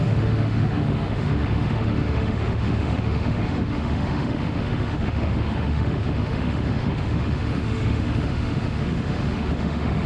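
Motorcycle engine running steadily at motorway cruising speed under heavy wind rush on the microphone. Near the end a wavering tone with overtones comes in and then holds a steady pitch.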